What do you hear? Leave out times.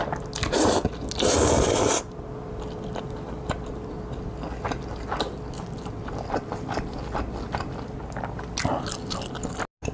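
A person eating instant ramen close to a clip-on microphone: several loud slurps of noodles.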